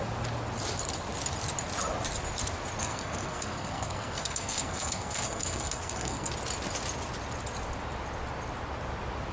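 Small dogs playing and chasing on grass, with rapid light metallic jingling of collar tags that fades out about six seconds in. A faint yip sounds at the start and again about one and a half seconds in.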